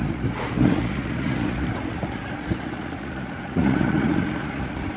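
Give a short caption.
Boat's outboard motor running steadily at low speed, with a few short thumps and knocks.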